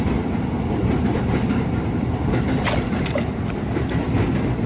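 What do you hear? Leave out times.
A steady low rumble.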